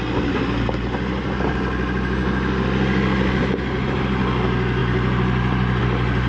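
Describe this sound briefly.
Ford Ranger PX's diesel engine working steadily under load as the ute crawls up a rough dirt track, with tyres crunching over sand and rock.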